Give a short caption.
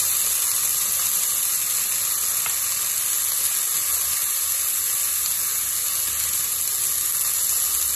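Sliced onion, zucchini and mushrooms sizzling in a nonstick wok, with light clicks of chopsticks against the pan as the vegetables are turned.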